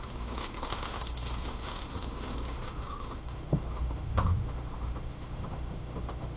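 Plastic wrapper crinkling and rustling as it is handled, a dense crackle for about three seconds, then a single sharper click about four and a half seconds in.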